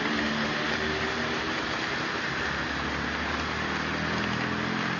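Steady hiss of heavy rain falling on a wet road, with the low hum of motorcycle engines passing through the rain near the start and again about three and a half seconds in.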